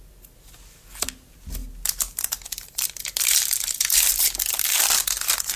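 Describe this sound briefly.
A trading card pack's wrapper being torn open and crinkled by hand.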